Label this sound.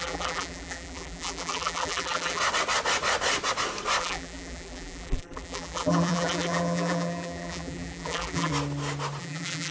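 pastel drawing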